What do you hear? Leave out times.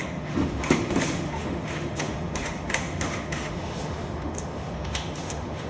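Irregular light metal clicks and taps from the parts and knobs of a Tosei SS21 semi-automatic shumai machine being handled and adjusted.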